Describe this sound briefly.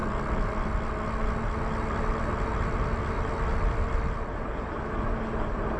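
Wind rumbling on the microphone while riding an electric bike at a steady pace along a paved street, with a faint steady hum from the bike's motor underneath.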